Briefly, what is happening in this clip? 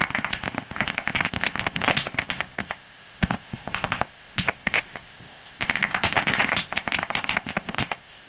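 Fast touch-typing on a GEEKZB STORY65 R3 gasket-mount mechanical keyboard with NEO White linear switches and Cherry-profile dye-subbed keycaps.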